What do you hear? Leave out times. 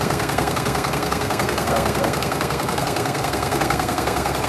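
CNY E900 computerized embroidery machine stitching steadily, a fast even needle rattle as the hoop carries the fabric under the needle, running normally on its test after a mainboard replacement.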